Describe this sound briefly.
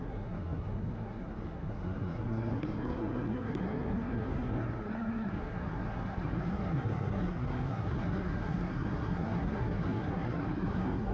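Steady road and engine rumble heard from inside a moving car's cabin.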